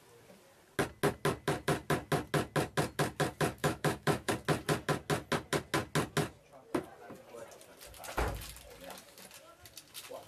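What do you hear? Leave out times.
A small hammer tapping steel track pins through model railway track into a cork underlay.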